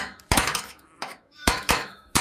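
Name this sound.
hammer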